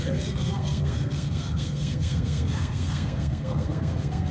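Graphite pencil shading on paper: quick back-and-forth strokes scratching at a steady rhythm, several a second.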